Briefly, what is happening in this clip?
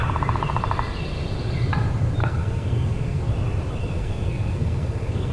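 Wild turkeys gobbling.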